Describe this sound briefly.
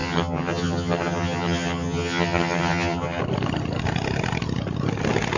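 Motorcycle engine running steadily under way, with wind rushing over the microphone and gusting louder a few times.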